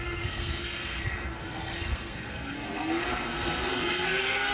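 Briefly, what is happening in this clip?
1996 Polaris XCR 600 SP snowmobile's two-stroke triple engine revving up and down as the sled rides, growing steadily louder as it comes closer.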